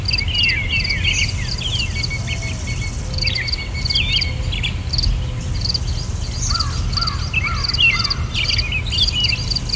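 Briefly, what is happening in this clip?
Insect chirring in a rapid, even pulse, with many short, high chirps and squeaks darting over it. Under both runs a low rumble.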